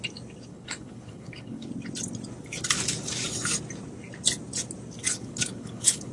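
Close-up mouth sounds of a person eating a burger and French fries: chewing with small wet clicks, and a louder, noisier stretch about two and a half seconds in.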